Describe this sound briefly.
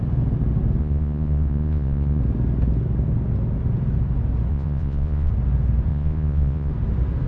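Outdoor city ambience: a steady low rumble of traffic, with no distinct events standing out.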